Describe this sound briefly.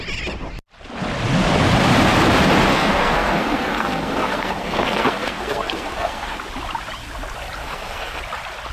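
Small waves breaking and washing up on a sand-and-shell beach.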